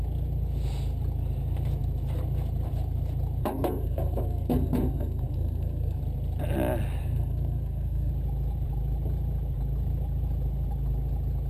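1954 Dodge M37 Power Wagon's flathead inline-six engine idling steadily, its exhaust loose with the muffler hanging off. A few knocks and scrapes come about three to five seconds in.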